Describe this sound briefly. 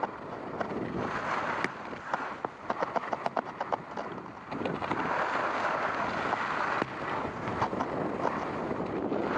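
Wind rushing over a skier's body-worn camera microphone during a downhill run, with the skis hissing over packed snow.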